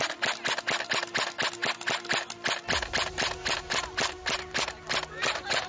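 Airsoft gun firing a steady string of rapid single shots, about four a second.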